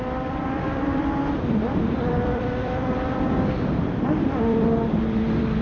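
Honda CB600F Hornet's inline-four engine heard from the rider's seat while riding, its pitch climbing slowly under acceleration, dropping briefly about two seconds in and climbing again, then holding steady near the end, with wind and road noise underneath.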